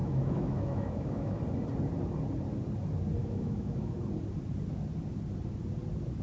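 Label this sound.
room noise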